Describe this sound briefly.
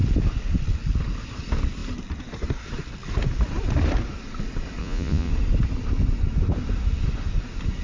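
Wind buffeting the microphone of a mountain biker descending a rough trail, over a continuous rumble with irregular knocks and rattles from the bike on the ground.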